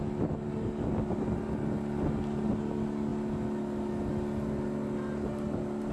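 Motor of a wooden river longboat running steadily under way, its pitch holding even.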